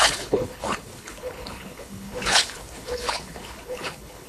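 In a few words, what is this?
rowboat oar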